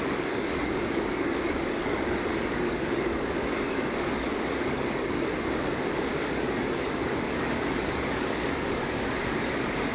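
Freight train of flat wagons loaded with pipes rolling steadily past, a continuous rumble of wheels on rails.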